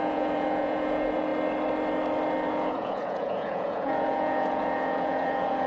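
Horn of a G-scale White Pass & Yukon Route diesel model locomotive's sound unit, a chord of several tones blown in a long blast that stops about three seconds in. A second long blast starts about a second later, over the steady running noise of the locomotive.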